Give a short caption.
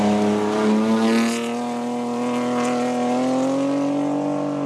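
Rally car driven hard on a gravel stage, its engine held at high revs as it approaches and passes.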